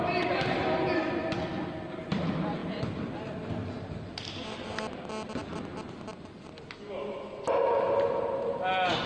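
Basketball bouncing with scattered thuds on a wooden gym floor, mixed with men's voices calling out in the gym, loudest near the end.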